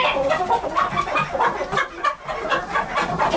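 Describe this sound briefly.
A flock of Gray Japanese Bantam chickens clucking continuously.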